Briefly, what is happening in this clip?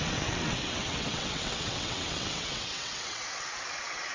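Angle grinder with a thin disc running steadily while it grinds the web-thinning notch into a drill bit's point. This notch shrinks the chisel edge so the bit cuts with less pressure and heat.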